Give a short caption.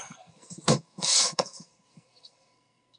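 Plastic shrink-wrap being torn and crinkled off a trading-card box, with rustling and scraping as the cardboard box and its sleeve are handled.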